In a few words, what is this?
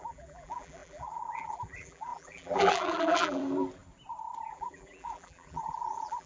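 elephant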